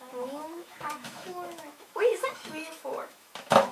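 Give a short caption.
Metal silverware and cups clinking against each other and a stainless steel sink as they are washed by hand: a few sharp clinks.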